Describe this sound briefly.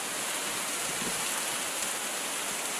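A steady rush of running water, starting a moment in and holding level.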